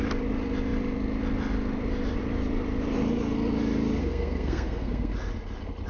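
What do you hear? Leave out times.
Yamaha Ténéré 700's parallel-twin engine pulling away and accelerating through the gears.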